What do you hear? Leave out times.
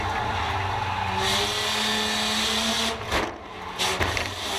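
Race car engine under racing load, heard from inside the stripped-out cabin, its pitch rising and falling.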